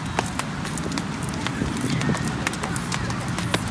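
Double-dutch jump ropes slapping a rubber running track and sneakers landing as a girl jumps, a light, irregular patter of slaps over a low outdoor rumble.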